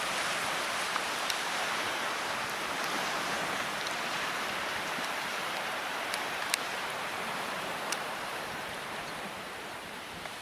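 Steady rushing hiss of surf and wind along a rocky shore, with a few faint clicks.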